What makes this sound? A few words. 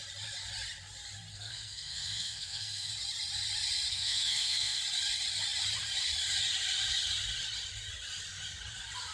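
parrot flock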